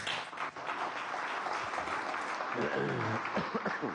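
A roomful of people applauding, breaking in suddenly and going on steadily, with a voice heard over the clapping in the second half.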